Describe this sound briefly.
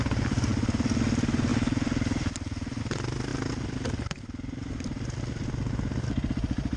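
KTM enduro motorcycle engine running under load, heard on board from the rider's helmet camera.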